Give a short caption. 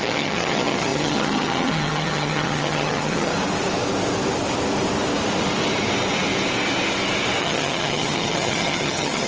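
Gas-fired grain roaster running: a loud, steady mechanical rush and rumble from the machine.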